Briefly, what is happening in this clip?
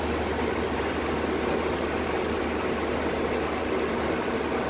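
Steady, even hum with a hiss over it: the constant background running noise of a Boeing 737 flight deck.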